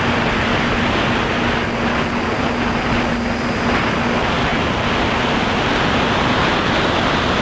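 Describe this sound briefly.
FPV drone's motors and propellers running, heard through its onboard camera: a steady hum under a broad rush of wind noise on the microphone.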